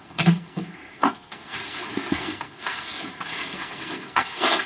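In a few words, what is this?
leaves rustling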